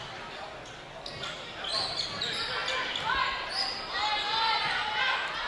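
Indoor volleyball rally in a gym: sharp ball contacts and footwork on the hardwood court, with players and spectators calling out and cheering more loudly from about one and a half seconds in. The whole sounds reverberant in the large hall.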